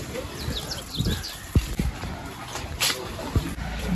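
Busy market-street ambience: a murmur of passers-by's voices, scattered footsteps and knocks, and a brief flurry of high chirps about a second in.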